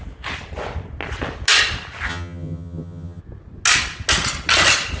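Steel HEMA sabre blades clashing in sparring: two quick flurries of sharp metallic clacks, the loudest strike about one and a half seconds in, over a low steady rumble.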